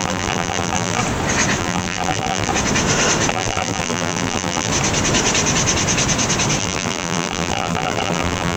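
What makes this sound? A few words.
cotton bud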